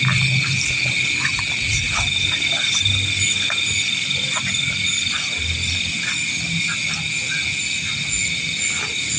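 Steady night chorus of insects and frogs from the rice paddy, a continuous high trilling. Footsteps and brushing through grass and stubble sound at intervals, loudest just after the start.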